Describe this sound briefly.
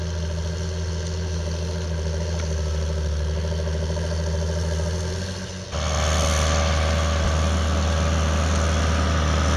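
A heavy truck towing two grain trailers drives past on a dirt track.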